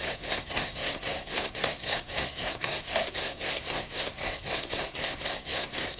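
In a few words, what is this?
breathing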